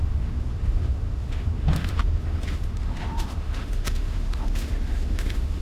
river ship deck, Märkisches Ufer, Berlin, Germany - walking, clogs
river Spree
Sonopoetic paths Berlin